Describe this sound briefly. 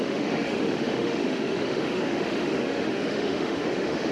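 Steady rushing noise of ocean surf and wind, slowly swelling and easing.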